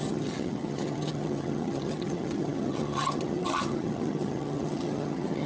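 Nylon webbing strap rubbing and sliding as it is threaded through a metal ring on a stroller's front leg, with two short scrapes about three and three and a half seconds in.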